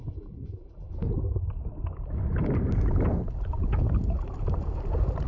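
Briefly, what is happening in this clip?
Muffled rumble of moving water heard underwater, with crackling bubbles and splashes from snorkelers kicking just below the surface.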